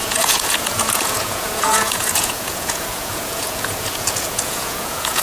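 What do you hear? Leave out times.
Short-beaked echidna rooting through dry soil, twigs and leaf litter: scattered faint crackles and scratches in small clusters, with an insect buzzing faintly at times.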